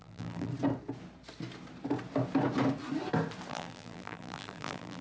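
Wooden cabinet being opened and a rolled scroll taken out of it: a run of short knocks and clicks, with some low, indistinct voices among them.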